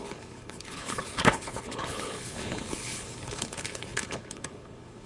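Pages of a hardcover picture book being turned and handled: paper rustling and crinkling, with a sharp flick a little under one and a half seconds in and a run of small crackles around three and a half to four and a half seconds in.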